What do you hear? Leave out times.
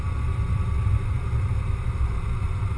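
Steady low rumble of a car driving slowly along town streets, picked up by a camera mounted on the outside of the car: road and engine rumble with buffeting that swells a few times, and a scattering of faint light clicks.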